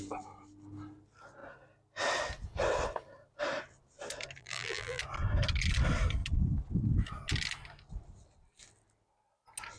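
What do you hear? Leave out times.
A rock climber's hard breathing under strain on a strenuous overhanging route: sharp gasps and forceful exhalations in short, irregular bursts with pauses between, and a couple of low rumbles.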